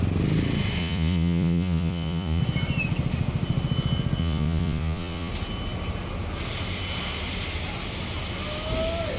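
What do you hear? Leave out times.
Road traffic with a steady low engine hum.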